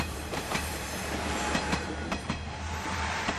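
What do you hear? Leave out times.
Japanese diesel railcar train passing close by over a bridge: the low throb of its diesel engines with the wheels clacking over rail joints, growing a little louder as it nears.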